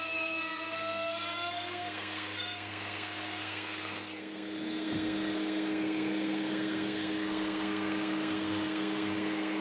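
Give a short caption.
Dust extractor running steadily.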